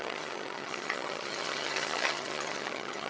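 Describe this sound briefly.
Hitachi 210 excavator's diesel engine running steadily under load.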